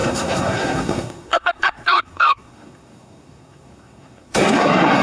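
A wild turkey gobbler gobbles, a quick run of about five short warbling notes around one and a half seconds in. About three seconds later a single 12-gauge shotgun blast goes off, sudden and loud, with a long echo trailing after it: the shot that kills the gobbler.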